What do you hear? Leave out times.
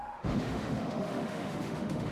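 Car tyres squealing in a skid: a wavering squeal that drops in pitch.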